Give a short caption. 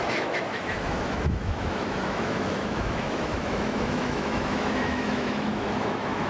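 Heavy road traffic: diesel lorries, a container prime mover and a double-decker bus passing one after another, with steady engine tones over tyre and road noise.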